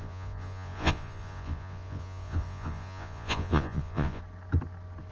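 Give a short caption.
Steady low electrical hum picked up by the microphone, with about eight short, irregular clicks from a computer mouse being used.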